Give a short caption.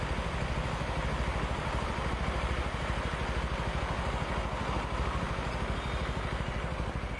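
Road traffic under an elevated expressway: cars, taxis and motorcycles passing with a steady low rumble.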